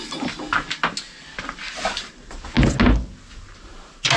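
Metal compressor parts being handled and set down: light knocks and rattles, then two heavy thuds close together about three seconds in, and a clank with a short metallic ring near the end.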